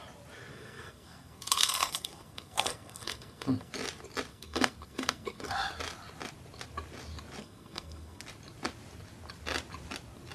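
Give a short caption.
Close-miked eating of fried kembung mackerel and rice by hand: biting and chewing with many small crunches and clicks.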